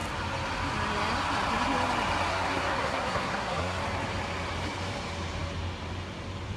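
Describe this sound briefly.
A steady low rumble of engine and road noise heard from inside a moving vehicle.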